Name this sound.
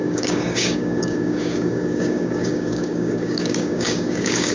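slime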